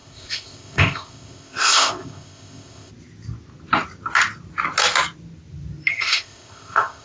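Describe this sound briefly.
A glass laboratory beaker and a large plastic bottle of water set down on a bench: a series of light knocks and clinks.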